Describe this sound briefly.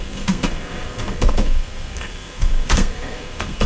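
Computer keyboard being typed on in irregular spurts of keystrokes and clicks, with pauses between.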